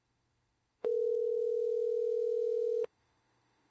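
Telephone ringback tone over the phone line: one steady ring tone lasting about two seconds while the called number rings.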